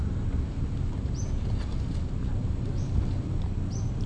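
A bird repeating a short, high call that drops in pitch, four times, over a steady low background rumble.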